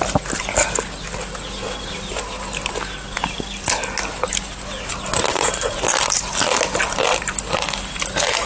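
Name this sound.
chewing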